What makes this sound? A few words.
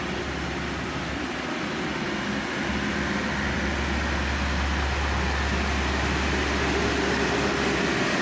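dump truck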